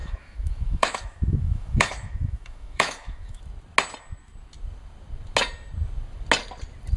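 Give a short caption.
Electric angle grinder running steadily against the cast-iron intake/exhaust manifold of a Mercruiser 3.0 engine, trying to cut through a seized, broken-off bolt.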